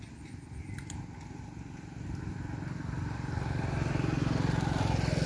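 A motor vehicle engine running, growing steadily louder from about two seconds in as it draws closer.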